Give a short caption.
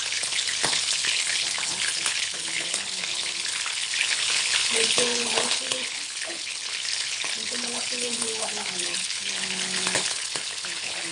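Bangus (milkfish) steaks sizzling and spattering in hot oil in an uncovered nonstick wok, with sharp clicks of metal tongs against the pan as the pieces are turned.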